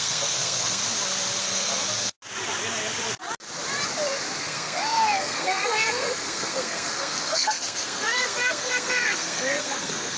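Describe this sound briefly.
Waterfall water rushing and splashing over rocks, a steady loud roar.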